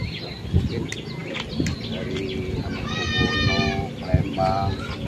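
An animal bleating: one long, level call about midway and shorter calls near the end, over low voices.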